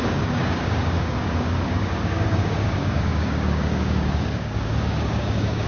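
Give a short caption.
City street traffic.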